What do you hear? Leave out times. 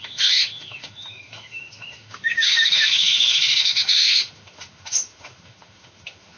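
Blue-winged leafbird (cucak cungkok) singing vigorously.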